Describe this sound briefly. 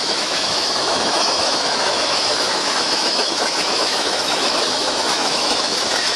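Covered hopper cars of a freight train rolling past close by: steel wheels clattering over the rail joints in a loud, steady rush.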